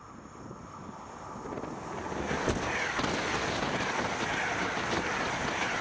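Passenger train of Intercity coaches passing close by at speed. The rumble of wheels on the rails builds over the first two seconds into a loud, steady roar of wheels and rushing air, with wind buffeting the microphone.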